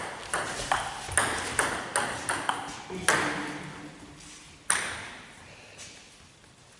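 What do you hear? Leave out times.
Table tennis rallies: a celluloid ball clicking off the paddles and the table at a quick, even pace, echoing in a sports hall. There are short rallies early on and quiet gaps between points.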